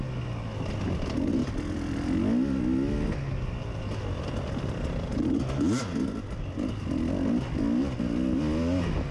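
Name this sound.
engine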